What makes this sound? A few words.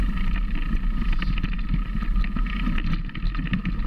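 vehicle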